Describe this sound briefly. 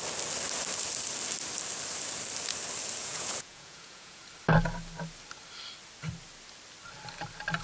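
Campfire of dead spruce branches crackling and popping over a steady hiss.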